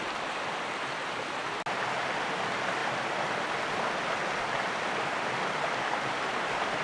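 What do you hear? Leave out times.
Flowing water in several recordings one after another, each a steady, even rush of noise.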